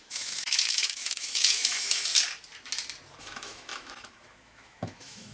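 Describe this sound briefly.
Clear plastic sheeting crinkling and rustling as it is handled.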